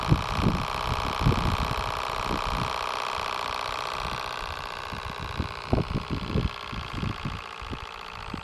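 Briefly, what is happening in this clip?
Model Q series V-twin steam engine running steadily.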